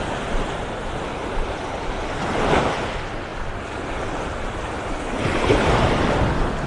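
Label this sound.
ocean waves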